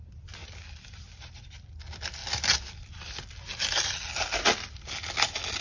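Paper wrapping being torn open and crinkled by hand. Irregular rustling and ripping starts faintly, then grows busier about two seconds in, with a few sharper rips.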